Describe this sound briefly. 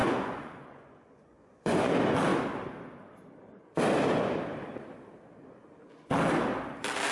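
A 12-shot consumer fireworks cake (TopGun 'Malicious') firing.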